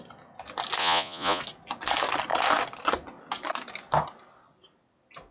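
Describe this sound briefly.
Plastic wrapper of a 2020 Topps Heritage baseball card pack crinkling as it is handled and worked open, alongside the rustle of cards being handled. The crinkling comes in bursts.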